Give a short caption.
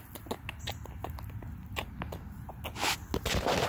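Phone handling noise: scattered light clicks and crackles.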